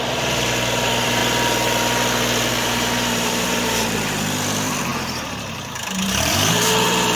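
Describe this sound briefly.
Compact tractor engine running as it works a rear-mounted rotary tiller through dirt.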